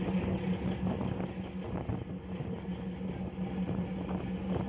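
A boat's engine running with a steady low drone, over the rush and splash of its churning wake.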